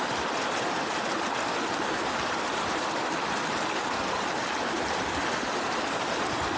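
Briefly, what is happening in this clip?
Rushing river rapids.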